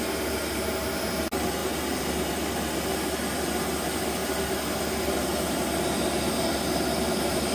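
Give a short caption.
Steady sizzling and hissing of pancakes cooking on an oiled griddle over a propane camp stove's burners.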